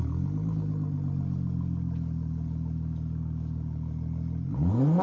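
Car engine idling steadily, then revving up quickly near the end into a two-step launch limiter, which sets off a rapid string of sharp pops and bangs.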